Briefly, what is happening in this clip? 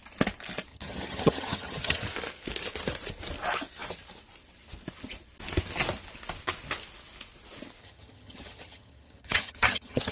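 Plastic bubble wrap and packing tape crinkling and crackling as a parcel is cut open and figure boxes are unwrapped by hand, in irregular bursts with short clicks.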